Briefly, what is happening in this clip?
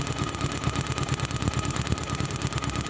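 Motorcycle engine idling with a fast, even ticking as the spark from a plug lead held close to the cylinder head jumps the short gap. The steady spark shows the lead is getting proper ignition current at this distance.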